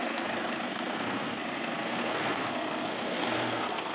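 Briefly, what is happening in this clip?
Toyota Hilux pickup driving, its engine running steadily under a haze of tyre and road noise.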